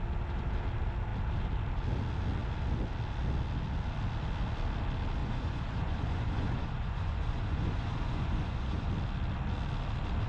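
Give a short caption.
Steady road noise of a vehicle driving along a city street, with a heavy, even low rumble and passing traffic.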